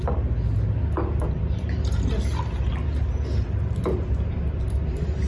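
Eating with the hands at a meal: fingers mixing rice and curry on brass plates, and water sipped from steel tumblers. A few soft wet clicks sound over a steady low hum.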